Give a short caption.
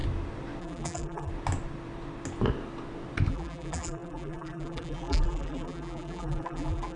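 Computer keyboard keystrokes and mouse clicks, tapped at irregular intervals while working software shortcuts, over a faint steady hum.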